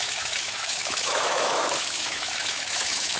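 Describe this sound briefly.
Tap water pouring from a pipe into a plastic basket of freshwater mussels as they are rinsed and rubbed by hand.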